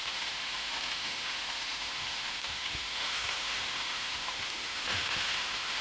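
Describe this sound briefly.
Pork rib chops and pork neck sizzling steadily in fat on a flat stovetop griddle as they sear.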